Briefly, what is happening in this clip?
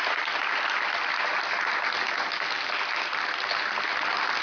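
Audience applauding.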